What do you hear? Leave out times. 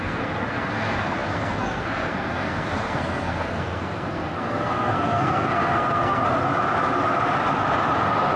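Tram running by on rails with a steady high whine.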